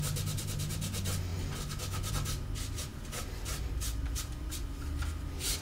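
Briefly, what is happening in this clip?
Wet towel rubbing over laser-cut wood parts, wiping off glue squeeze-out and laser soot, in quick strokes that come in spells with short pauses.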